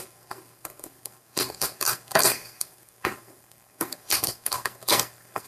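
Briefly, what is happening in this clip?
Plastic band loom and rubber bands being handled: irregular sharp clicks and taps in small clusters.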